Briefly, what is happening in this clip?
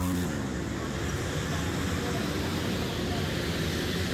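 Several 450cc four-stroke single-cylinder dirt-track race motorcycles lapping inside a large arena, their engines revving up and down through the corners.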